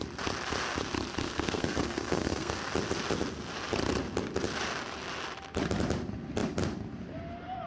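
Grogu 232-shot firework cake firing dense volleys: rapid launches and crackling star bursts. A louder surge of shots comes about five and a half seconds in, then the firing thins and dies away near the end.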